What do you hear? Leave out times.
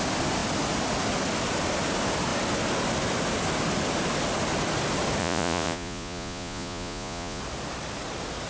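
Begbie Falls, a large volume of water pouring through a narrow canyon, making a steady, loud rush of falling water.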